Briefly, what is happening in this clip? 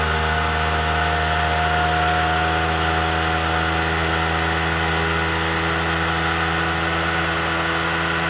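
Amphibious microlight trike's engine and pusher propeller running steadily in level flight, with only slight rises and falls in pitch.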